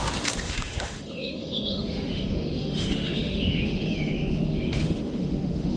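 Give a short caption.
Birdsong, a string of short sweeping chirps, over a low steady rumble of wind and water.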